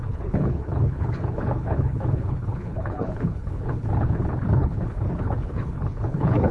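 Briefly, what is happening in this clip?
Steady low rumble of a small boat at sea with wind on the microphone, scattered short knocks, and faint indistinct voices in the background.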